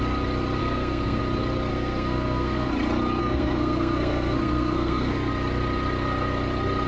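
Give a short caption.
Wolfe Ridge Pro 28C log splitter's gas engine running steadily.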